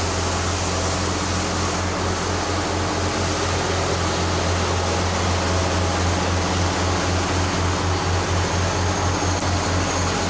Maribor, Trg Leona Stuklja - cleaning machine
a loud and deep humming cleaning machine at work on the Leona Stuklja square.
(PCM D-50 internal mics)
Maribor, Slovenia, July 2012